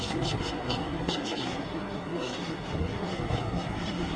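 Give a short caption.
Helicopter passing at a distance, its engine and rotors a steady low rumble with uneven throbbing, while birds chirp over it in quick, short high calls.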